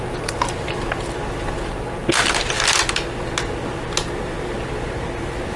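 Soft eating noises: a few faint clicks and, a little over two seconds in, a short louder rustling burst, over low room hum.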